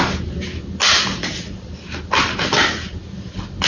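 A deck of tarot cards being shuffled by hand: about five soft rasping swishes of cards sliding against each other, roughly a second apart, the loudest about a second in.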